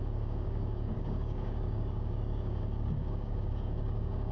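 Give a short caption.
A 2000 Dodge Ram 2500's 5.9-litre 24-valve Cummins inline-six diesel running steadily at low revs, heard from inside the cab. A few faint knocks come through now and then.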